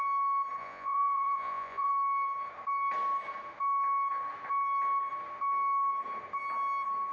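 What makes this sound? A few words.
backup alarm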